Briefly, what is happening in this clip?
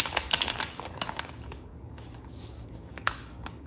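A plastic candy-kit bag crinkling as it is handled.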